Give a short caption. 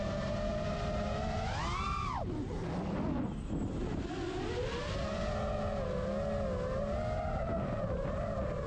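Five-inch FPV quadcopter (iFlight Nazgul Evoque F5X) in flight: the brushless motors and propellers whine over a rush of wind.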